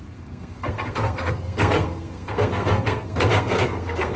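SANY 21.9-ton crawler excavator's diesel engine running with a steady low hum while the boom rises and the bucket curls. A run of sharp knocks and clanks starts about a second in and goes on for some three seconds.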